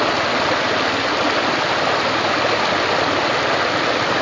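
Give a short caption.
Shallow stream running over rocks: a steady rush of water, with a few faint clicks.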